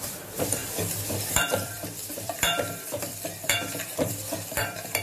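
Steel ladle stirring vermicelli roasting in ghee in a stainless steel pot: a light sizzle and scraping, with the ladle knocking against the pot about once a second and ringing briefly.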